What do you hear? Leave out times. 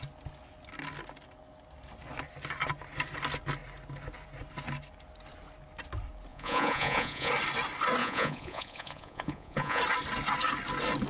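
Muddy water and ore slurry pouring from a pan into a bucket, splashing in several separate gushes over a steady low hum.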